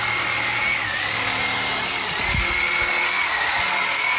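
Electric power tool running steadily with a high motor whine that dips briefly under load a couple of times, over a hiss. A single low thump near the middle.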